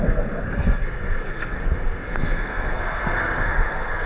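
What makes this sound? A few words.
water splash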